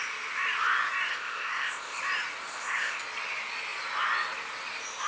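Recorded forest ambience: a bird gives repeated short, rough calls, about ten of them, some in quick pairs, over faint high chirping of smaller birds and a steady background hiss.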